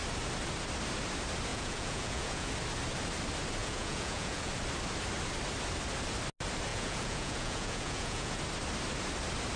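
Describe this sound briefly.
Pink noise test signal for checking stereo speakers, a steady even hiss across the whole range.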